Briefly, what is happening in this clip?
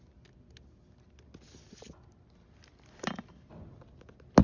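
Handling noise from the recording phone: rustling and scraping against fabric or a hand, with a few sharp knocks.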